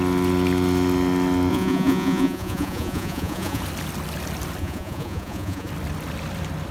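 Container ship's horn sounding one long, deep, steady note that cuts off about two seconds in; a low steady rumble carries on after it. A prolonged blast like this is a ship's fog signal.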